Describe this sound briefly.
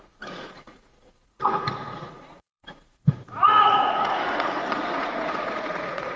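Badminton rally.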